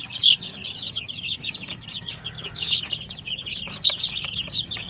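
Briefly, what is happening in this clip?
A brood of three-week-old gamefowl chicks peeping without pause: many short, high-pitched cheeps overlapping into a continuous chorus.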